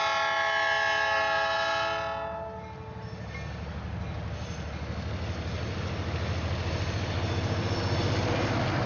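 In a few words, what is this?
locomotive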